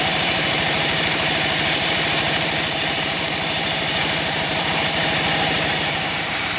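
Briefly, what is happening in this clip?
Large band sawmill running steadily while its blade rips lengthwise through a big log: a constant machine hum under a hissing sawing noise.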